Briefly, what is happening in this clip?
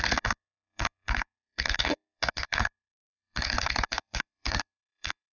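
Computer keyboard typing: quick runs of key clicks in irregular bursts, a few short groups and several longer runs, with dead silence between them.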